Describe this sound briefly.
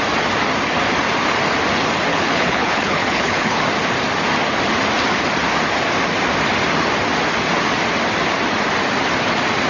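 Heavy tropical downpour: loud, steady, unbroken hiss of rain pouring onto the street and roofs.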